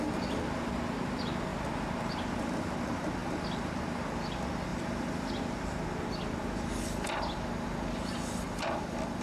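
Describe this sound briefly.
Outdoor ambience.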